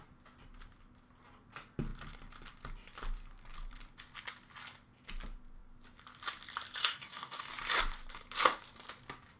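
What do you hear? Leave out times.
Cardboard of an Upper Deck hockey card box being torn open and its wrapped card packs handled, with irregular tearing and crinkling of wrappers.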